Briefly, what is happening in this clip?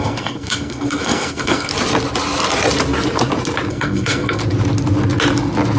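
Crinkling and rustling of cardboard and plastic packaging, with many sharp clicks and taps, as toy pieces are worked out of a tightly packed box.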